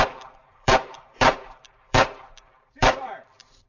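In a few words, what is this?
handgun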